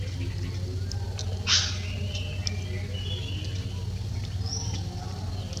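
Small birds chirping in short high notes over a steady low hum, with one short, loud, hissy burst about one and a half seconds in.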